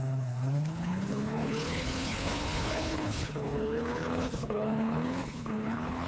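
Modified off-road 4x4's engine revving hard in repeated surges, its pitch climbing and falling about four times, with a hiss of tyres spinning on loose ground.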